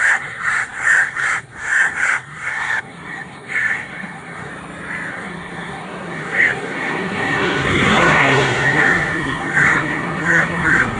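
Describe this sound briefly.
Crows cawing over and over, in quick runs of short calls.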